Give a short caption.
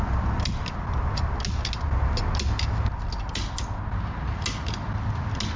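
Irregular sharp metallic clinks and knocks of steel rebar being handled and set in place on a slab foundation's reinforcement cage, over a steady low rumble.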